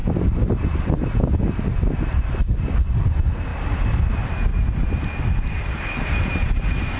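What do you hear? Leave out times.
Twin-engine jet airliner on final approach, its engines running with a steady high whine over a deep rumble.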